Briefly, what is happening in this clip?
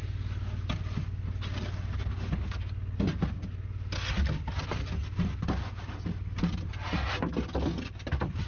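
An engine running steadily with a low hum underneath, while panels scrape and knock against a wooden formwork as they are slid into place.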